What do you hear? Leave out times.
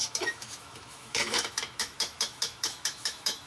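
Wire mesh skimmer scraping and clinking against a stainless steel pan as food is scooped out of braising sauce.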